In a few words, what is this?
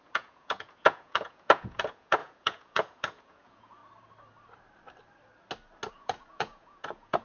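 chopping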